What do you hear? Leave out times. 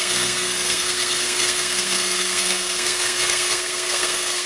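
Power drill running steadily as its bit grinds into a glass bottle under a stream of cooling water: a constant motor whine over the hiss of pouring water and grinding glass.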